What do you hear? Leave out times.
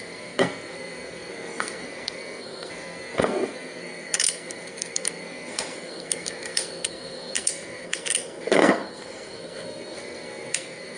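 Small metal clicks, clinks and taps of a hand rivet-nut tool's threaded die and mandrel being unscrewed and swapped, with parts set down in its plastic case. The taps come singly and scattered.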